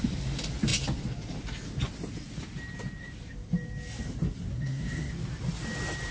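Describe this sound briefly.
SJ X2000 train carriage coming to a stop.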